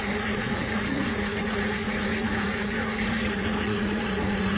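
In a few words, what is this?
blender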